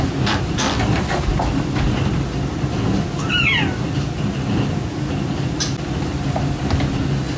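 A domestic cat gives one short meow, rising then falling, a little over three seconds in, over a steady low rumble, with a few light clicks around it.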